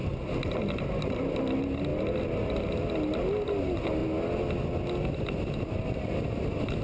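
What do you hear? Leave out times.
Off-road race truck running hard at speed, its engine pitch rising and falling as the throttle is worked, under a dense low rumble of wind and terrain on a hood-mounted microphone.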